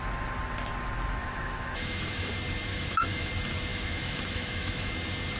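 Computer mouse clicks, sparse and light, over a faint steady hum, with one sharper, louder click about three seconds in.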